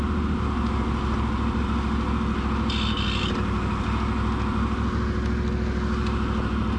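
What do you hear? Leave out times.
ATV engine running under load.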